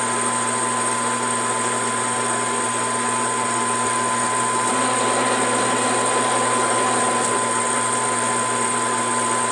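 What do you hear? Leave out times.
Grizzly G4003G metal lathe running steadily, geared for cutting 28 threads per inch, with a constant hum and a high whine from its motor and gear train.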